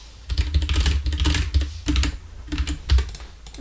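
Typing on a computer keyboard: quick runs of key clicks beginning about half a second in and going on until just before the end, as code values are edited.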